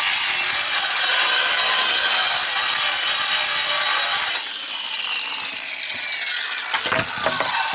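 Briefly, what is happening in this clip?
AEG 18V brushless cordless angle grinders grinding steel and cutting concrete, the motor whine dipping and rising under load.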